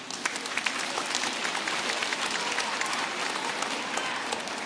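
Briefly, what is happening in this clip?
Audience applause: dense clapping that starts at once, swells.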